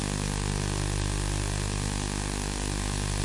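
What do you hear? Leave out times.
Steady low electrical hum with faint hiss, unchanging throughout, with no sound of the boat or sea coming through.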